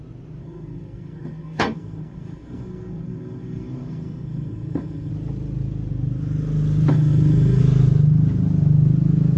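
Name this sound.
engine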